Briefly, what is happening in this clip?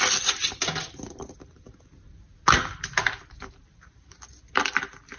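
Thin foil wrapper of a Chupa Chups chocolate surprise egg crinkling and tearing as it is peeled off by hand, in several bursts. A few sharp clicks and snaps come from the chocolate shell breaking and the plastic toy capsule being opened.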